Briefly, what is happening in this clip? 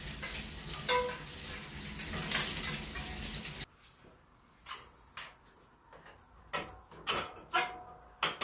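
Scattered clicks, clinks and knocks of work on a bicycle rear wheel.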